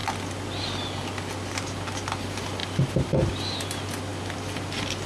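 Small plastic parts of a Nendoroid figure being handled by gloved hands: light clicks and taps as pieces are fitted and pegged together, with a cluster of three louder knocks a little past halfway. Two faint short squeaks and a low steady hum lie underneath.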